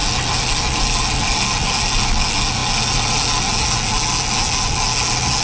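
Boat engines running steadily under way, with wind and rushing water making a steady hiss over the low engine hum.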